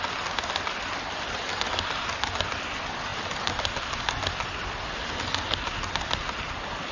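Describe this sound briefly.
Passenger cars of an HO scale Twilight Express model train rolling past on KATO Unitrack. The wheels on the rails make a steady rattling rush with many small clicks.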